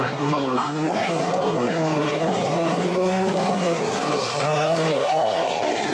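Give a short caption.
Several autocross cars racing on a dirt track, their engines rising and falling in pitch as they accelerate and shift, several engines heard at once.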